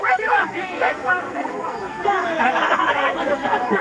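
Chatter of a group of people talking over one another, several voices at once with no single clear speaker.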